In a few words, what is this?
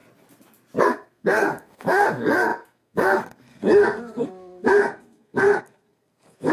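dog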